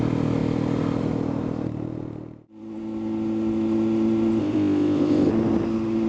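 Motorcycle engine running at steady revs while riding. The sound fades out about two and a half seconds in and fades back in on another ride, where the engine holds a steady, even note.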